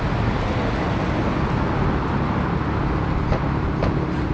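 Street traffic: cars running along a city road, a steady low rumble. A faint steady engine tone comes in about halfway through, and two light clicks sound near the end.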